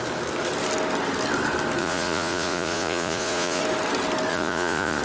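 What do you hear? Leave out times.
Vacuum cleaner with a motorized brushroll running steadily on a rug, with a light mechanical rattle from debris being picked up.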